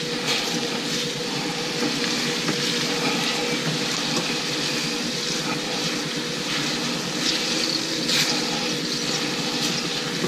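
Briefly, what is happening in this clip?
Corn kernels simmering in a stainless skillet of dashi and miso butter: a steady sizzling, bubbling hiss as the liquid cooks down, with occasional light scrapes of the spatula and a faint steady hum underneath.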